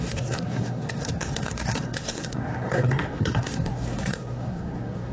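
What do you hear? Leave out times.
Scissors snipping open a foil trading-card pack, the foil wrapper crackling and crinkling with many sharp clicks as it is cut and pulled apart.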